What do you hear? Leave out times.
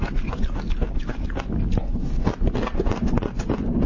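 Close-miked crunching and chewing of a mouthful of snow-like ice flakes: rapid, irregular crisp crunches.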